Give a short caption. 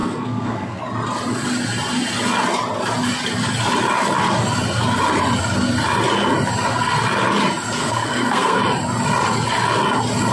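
Hand-held turning tool cutting into a long wooden swing leg spinning on a wood lathe: a continuous rasping scrape that swells and eases as the tool is worked along the wood.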